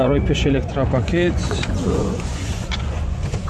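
Mostly a man's voice talking, with a steady low hum underneath.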